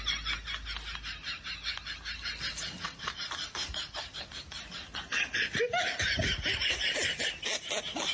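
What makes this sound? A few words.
laughter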